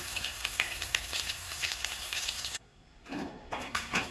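Hot coconut oil sizzling in a cast-iron kadai as fried okra-and-peanut fritters are lifted out with a perforated steel skimmer, with light clicks and scrapes of the skimmer. The flame is off and the oil keeps sizzling on the iron pan's retained heat. The sizzle cuts off abruptly about two and a half seconds in, leaving only faint, soft sounds.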